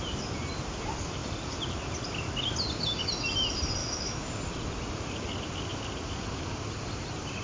Neuküstrinchen, Deutschland - river Oder bank, wind
at the river Oder, german / polish border, wind in trees
(Sony PCM D50, DPA4060)